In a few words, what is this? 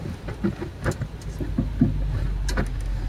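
thump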